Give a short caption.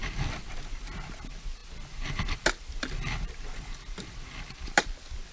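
A partly filled plastic water bottle knocking down onto a concrete sidewalk, several sharp clacks.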